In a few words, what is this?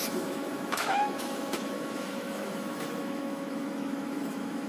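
cover plate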